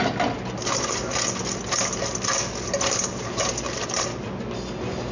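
Fried fish pieces tossed in a stainless steel mixing bowl, rattling and knocking against the metal in a quick, uneven run of clatters that stops about four seconds in.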